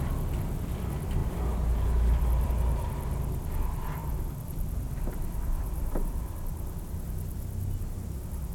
Hochmaisbahn, Hinterthal, Austria - Hochmaisbahn chairlift, top to bottom
Riding the Hochmaisbahn on a hot summer day.
23 July 2015